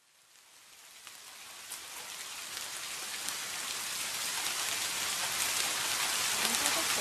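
Steady rain fading in gradually from silence and growing louder, with scattered sharp drop ticks through the hiss.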